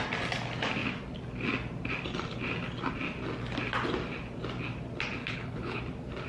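Thick-cut kettle-cooked potato chips being bitten and chewed: irregular sharp crunches over softer, repeated chewing.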